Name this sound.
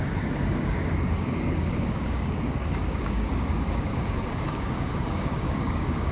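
bus engine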